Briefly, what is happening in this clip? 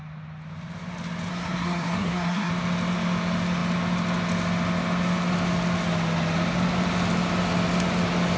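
John Deere 8245R tractor running under load as it pulls a chisel plow through corn stalks.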